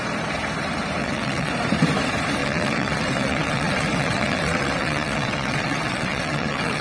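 Ford farm tractor diesel engines running steadily while pulling a loaded sand trolley stuck in wet sand.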